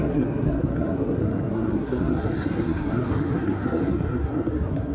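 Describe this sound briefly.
Helicopter flying over.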